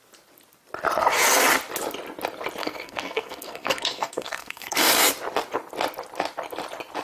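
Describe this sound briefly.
Close-miked eating of instant black bean noodles topped with sliced braised pork trotters: dense, fast wet chewing and mouth smacking.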